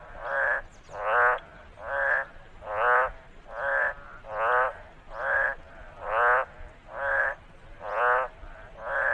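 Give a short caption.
Frog croaking in a steady rhythm.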